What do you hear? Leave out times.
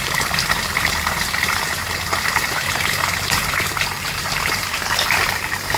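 Water bubbling and trickling, with a few sharp clicks scattered through it.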